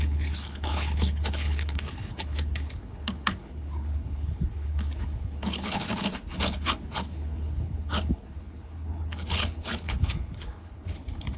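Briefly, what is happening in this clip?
A leaf rustling and scraping as it is brushed along a weathered wooden plank and over a cat, in irregular clusters of crackling scratches, over a steady low rumble.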